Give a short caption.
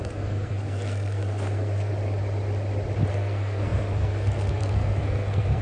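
A steady low hum, with scattered crinkles and clicks of a plastic courier mailer being handled and cut open with scissors.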